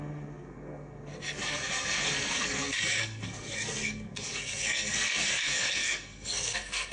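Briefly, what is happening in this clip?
Wire balloon whisk working flour into thick pancake batter in a bamboo bowl.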